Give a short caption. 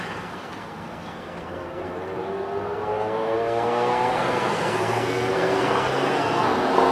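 Car engine accelerating along the street.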